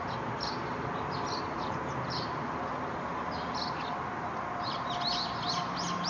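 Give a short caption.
Small birds chirping in quick short calls again and again, over a steady background hiss of outdoor noise.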